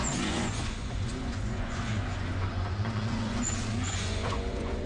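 Subaru WRX rally car's turbocharged flat-four engine running hard, its pitch climbing as it revs up and dropping between gears, twice.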